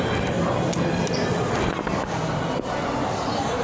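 Indistinct background voices and general hubbub, with a few sharp clicks.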